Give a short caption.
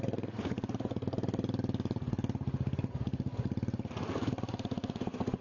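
Motorcycle engine running steadily as the bike is ridden slowly through floodwater.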